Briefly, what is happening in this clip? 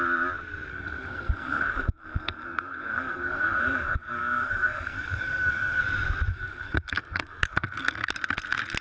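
Motocross bike engine heard from the rider's helmet, revving up and down repeatedly through the gears and corners, with wind on the microphone.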